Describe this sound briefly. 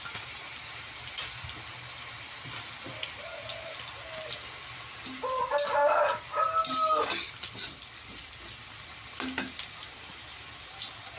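Stir-frying in a wok: bean sprouts and noodles sizzle steadily, with occasional clinks and scrapes of a metal spatula on the pan.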